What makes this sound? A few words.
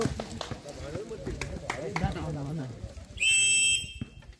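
whistle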